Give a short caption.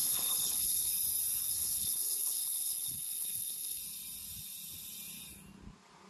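Compressed air hissing steadily from a shop air line into a motorcycle's repaired rear tubeless tyre as it is inflated.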